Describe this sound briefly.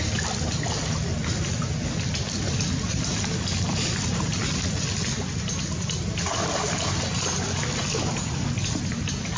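Water splashing and sloshing as young monkeys swim and dive in a pond.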